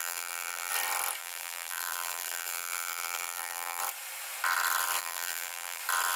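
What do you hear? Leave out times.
Bowl gouge cutting a spalted beech blank that spins off-centre on a wood lathe.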